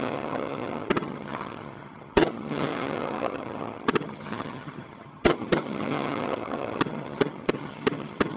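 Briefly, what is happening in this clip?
Total FX Caged Panther Pro firework cake firing a rapid barrage: many sharp bangs as shots burst, over a continuous rushing hiss.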